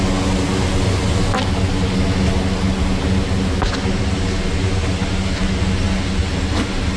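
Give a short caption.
Steady airliner cabin drone, a low humming rumble of the aircraft's air and machinery.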